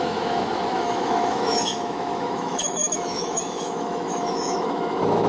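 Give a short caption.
Chichibu Railway 1000 series electric train (ex-JNR 101 series) pulling into a station and braking to a stop, its running noise building, with a steady ringing tone behind it and brief high squeals near the stop.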